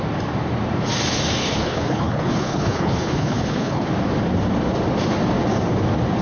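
Wind outdoors: a steady low rumble of wind on the microphone, with a few short rustling gusts through leaves, the strongest about one and a half seconds in.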